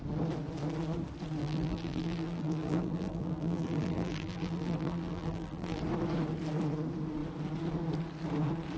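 Steady buzzing hum of a dense wild honeybee colony on its exposed comb, a low, even drone with a few light clicks scattered through it.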